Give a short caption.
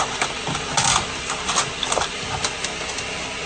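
Hand tools and cables being handled while wiring a caravan's solar panel.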